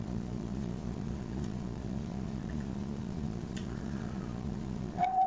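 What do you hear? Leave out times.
A steady low machine hum fills the room, with a few faint clicks as beer is sipped from a glass.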